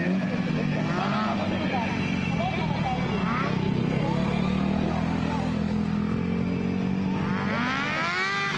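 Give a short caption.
2006 Honda CBR600RR's inline-four engine revving up and dropping back again and again as the bike accelerates and brakes between tight turns.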